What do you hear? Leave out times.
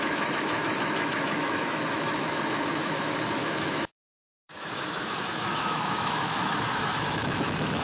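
Ford 5.4 L two-valve Triton V8 idling with a rapid, steady tick in time with the engine. The owner suspects the lash adjusters, and also names a loose timing chain, rocker arms or an exhaust manifold leak at a broken stud as possible causes.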